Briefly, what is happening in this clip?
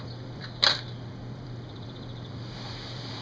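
A Dunhill briar pipe being puffed: a few soft lip pops and smacks at the stem.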